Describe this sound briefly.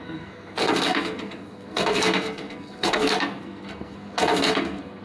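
Automatic snap fastener attaching machine cycling.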